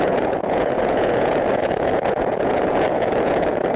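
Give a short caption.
Tanarg flexwing microlight on approach and landing, heard from on board. Its engine and the rushing airflow make a loud, steady, even noise that hardly changes.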